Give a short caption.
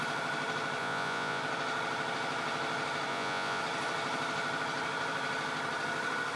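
Water bottling-line machinery running steadily in the plant hall: an even mechanical hum with a steady high whine over it.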